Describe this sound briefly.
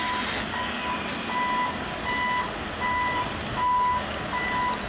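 Back-up alarm of a heavy construction vehicle beeping evenly and steadily while reversing, over the continuous rumble of diesel earthmoving machines working on the site.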